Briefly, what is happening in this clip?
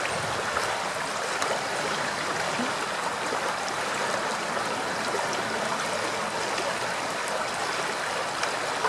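Shallow stream flowing over stones, a steady rush of running water.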